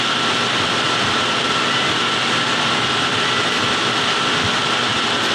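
Steady hiss of room tone with a faint thin steady whine and no distinct sound events.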